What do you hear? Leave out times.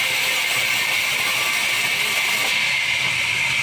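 Horizontal band sawmill blade cutting lengthwise through a log: a steady, loud hiss of the blade in the wood, even throughout.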